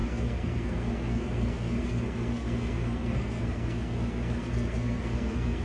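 Steady low mechanical hum of a running machine, with several steady low tones under a faint even hiss.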